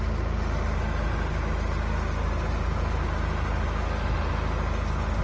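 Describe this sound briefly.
Ford TW-20 tractor's six-cylinder turbo diesel running steadily while it pulls a New Holland 644 round baler through a hay windrow.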